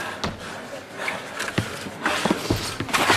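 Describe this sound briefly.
Two fighters grappling on a hard gym floor: bodies and shoes scuffling and knocking against the floor.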